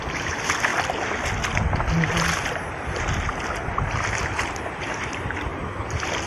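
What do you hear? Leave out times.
Rushing noise of fast-flowing floodwater, with wind buffeting the microphone and a few light knocks.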